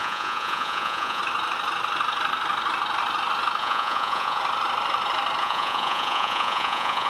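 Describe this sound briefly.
Model diesel locomotive running on a model railway layout.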